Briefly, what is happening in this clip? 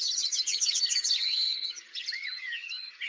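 Several songbirds singing together: a dense chorus of rapid high trills and short rising whistles over a faint background hiss.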